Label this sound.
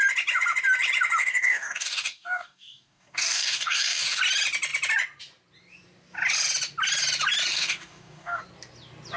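laughingthrush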